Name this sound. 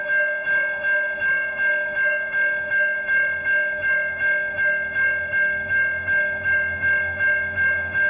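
train horn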